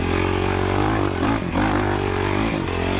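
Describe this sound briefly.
Sport ATV engine being ridden hard: the revs climb and drop again and again.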